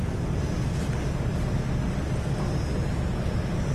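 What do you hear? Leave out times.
Steady low hum and hiss of a large hall's room noise, with a few faint high whines, in a pause with no speech.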